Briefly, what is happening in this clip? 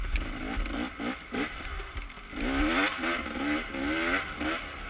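Off-road dirt bike engine heard from on the bike, revving up and down again and again as the throttle is opened and closed on a rough trail.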